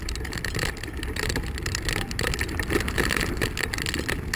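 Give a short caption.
Bicycle rolling over a rough gravel and dirt path: steady tyre crunch and rumble with frequent rattling knocks as it goes over bumps.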